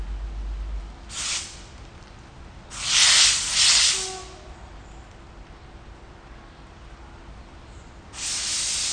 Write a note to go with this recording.
Man washing a car with a power washer. Swishes of the pressurized water reverberate of the walls of the 12 floor buildings nearby. (sony d50)